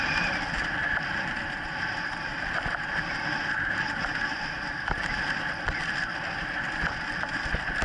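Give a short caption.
A dog-sled training cart (dryland rig) rolling fast over a rough grass and dirt trail behind a husky team. The wheels and frame give a steady rattling rumble, with frequent small knocks from the bumps.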